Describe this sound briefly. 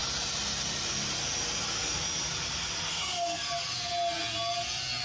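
Handheld angle grinder with a sanding disc running continuously against an alloy wheel rim, a steady abrasive rasp with a whine that wavers in pitch as the tool is worked.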